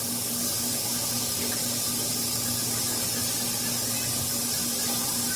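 Bathroom sink tap left running: a steady, even hiss of water with a faint low hum beneath it.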